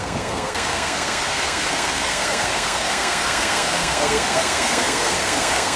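Fountain jets splashing into their basins: a steady, even rush of falling water that turns brighter and a little louder less than a second in.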